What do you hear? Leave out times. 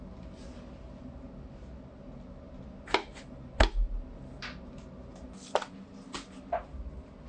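Flat rounds of bread dough being slapped and pressed onto the wall of a clay tandoor oven: irregular sharp knocks, a few of them with a dull thump, over a steady low hum.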